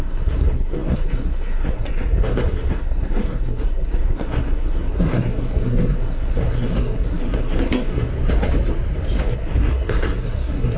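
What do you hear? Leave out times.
Electric commuter train running along the line, heard from inside the passenger car.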